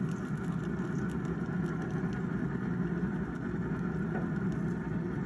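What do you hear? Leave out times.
Steady machine hum with a strong low drone.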